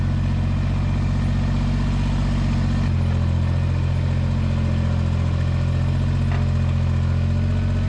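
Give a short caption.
A vehicle engine running steadily and loudly.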